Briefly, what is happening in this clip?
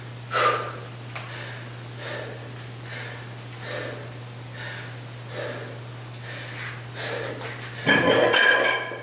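A person doing burpees on a concrete floor: repeated thuds as hands and body hit the floor.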